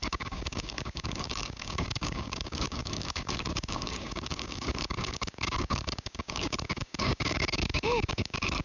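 Crackling patter of typhoon rain and wind hitting the phone's microphone, with many small irregular clicks.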